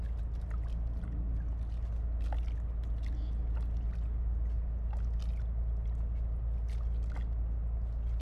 place revisited on a Saturday afternoon in winter. Coal frighters at work, a woodpecker in the tree, gentle waves of the river Spree.
(SD702, MKH8020)
14 January 2017, 13:40